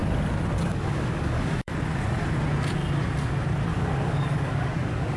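Road traffic noise: a steady rumble of passing vehicles, broken by a brief dropout about two seconds in.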